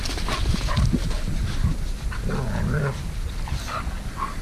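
Dogs playing rough with each other, giving short, scattered play vocalizations over a steady low rumble.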